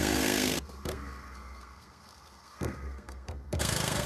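Small motorbike engine running, loud for the first second and then fading to a low hum. A few sharp knocks come near the end.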